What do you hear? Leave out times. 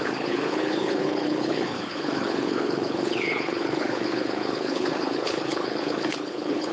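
Outdoor forest ambience: a steady high insect drone over a low constant hum.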